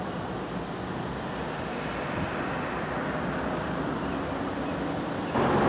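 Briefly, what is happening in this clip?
Three GE diesel-electric locomotives (a C44-9W leading an ES44AC and an ET44AC) running light toward the listener, their engines giving a steady low rumble.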